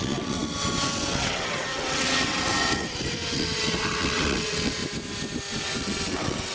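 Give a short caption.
Align T-Rex 700 nitro RC helicopter flying 3D aerobatics: its two-stroke glow engine and rotor blades wail.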